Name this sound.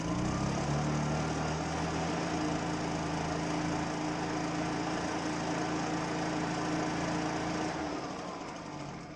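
leaf blower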